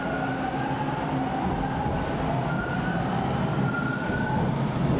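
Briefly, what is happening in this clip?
TTC T1 subway train pulling out of an underground station.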